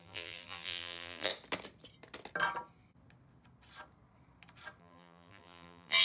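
A carpenter's pencil scratches marks across a pine 2x4 against a tape measure and a metal speed square, with light clinks as the square is handled on the board. Near the end comes one loud, short metallic rattle and scrape.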